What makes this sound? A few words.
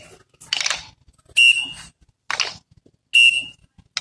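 dumbbells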